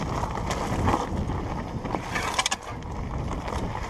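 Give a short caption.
Trek Slash 8 mountain bike rolling down loose rocky singletrack: tyres crunching over stones, with many quick rattles and clicks from the bike over the bumps.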